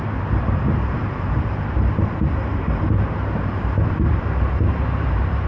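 Distant aerial fireworks shells bursting: a string of irregular low booms over a steady low rumble, with several booms in quick succession near the end.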